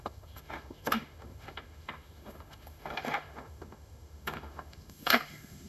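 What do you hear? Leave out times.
Wooden poles knocking and clattering against each other as they are lifted and stacked by hand: scattered light knocks, with a few sharper ones.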